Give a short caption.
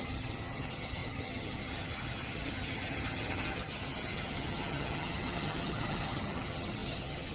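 A train rolling past on the rails: a loud, steady rumble of wheels and cars on the track.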